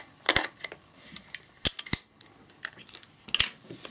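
Sharp metallic clicks and light scraping as a 50mm f/1.4 lens is fitted onto a Nikon F2's bayonet mount and twisted into place. There are four distinct clicks, two of them close together in the middle.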